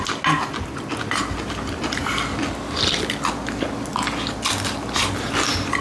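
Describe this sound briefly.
Spoons scraping and clinking against a pan of bibimbap and against bowls as two people scoop and eat, in many short irregular clicks, with eating noises and a few brief low murmurs.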